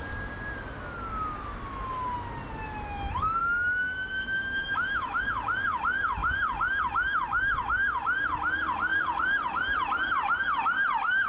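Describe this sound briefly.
Metropolitan Police BMW 530d's siren wailing in slow rising and falling sweeps, briefly changing to a faster pattern before it gives way to traffic noise.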